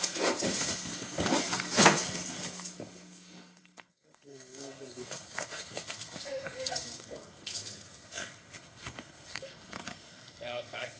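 Hurried rustling, clattering and knocking of belongings being grabbed from a closet and packed, over a steady low hum, with one loud knock about two seconds in. It cuts off abruptly about halfway through. After that come quieter scattered rustles and a few short, wavering voice-like sounds.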